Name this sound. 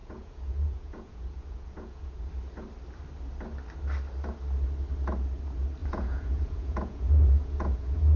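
diesel heater pump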